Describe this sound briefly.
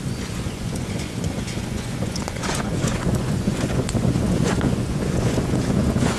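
Campfire burning in a stone fire ring, with scattered sharp crackles and pops over a low steady rush.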